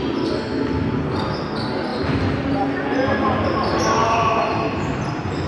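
Basketball game sounds echoing in a large gym: a ball bouncing on the hardwood, short high sneaker squeaks, and players' voices and calls.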